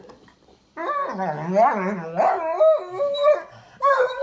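Dog giving long, wavering howl-like play vocalizations while wrestling with another dog. There is one stretch of over two seconds starting about a second in, then a shorter one near the end.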